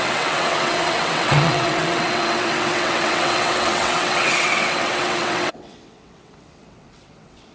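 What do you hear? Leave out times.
Canister vacuum cleaner running steadily, its floor nozzle sucking up sanding dust from a sanded parquet floor, with a steady motor hum under the rush of air. A few brief knocks come through along the way.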